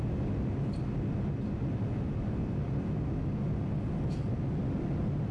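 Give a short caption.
Steady jet engine and airflow noise in the cabin of a Boeing 787-9 in flight, heard from a window seat beside its GEnx-1B turbofan.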